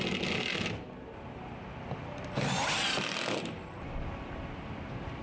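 Cordless drill driving screws through cement board into the wall studs, in two runs of about a second each with a pause between.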